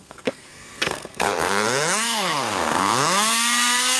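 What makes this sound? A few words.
model engine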